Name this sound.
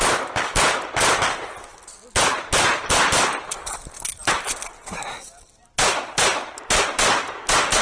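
pistol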